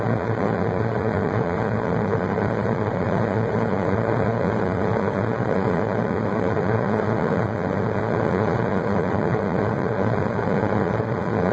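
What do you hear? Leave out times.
Heavy truck engine running steadily, heard from inside a truck cab.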